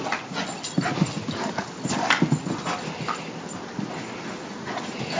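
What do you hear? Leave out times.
A dog running flat out in loops on a grass lawn: an irregular patter of thuds from its paws pounding the turf.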